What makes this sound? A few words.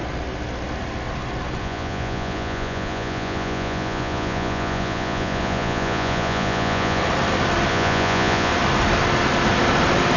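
truck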